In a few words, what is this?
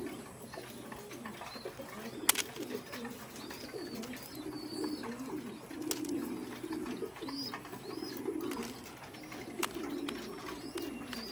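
pigeon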